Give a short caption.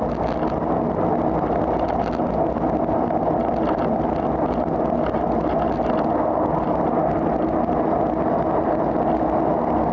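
Road traffic heard from a cyclist's camera.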